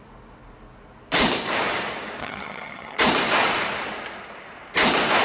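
Three 9mm pistol shots from a Glock 34, evenly spaced about two seconds apart. Each shot rings out with a long echo off the concrete of an indoor shooting range.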